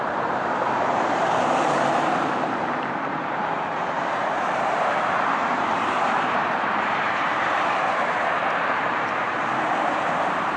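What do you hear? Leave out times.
Jet airliner engines on landing: a loud, fluctuating jet noise as a twin-engine jet comes in and rolls out on the runway.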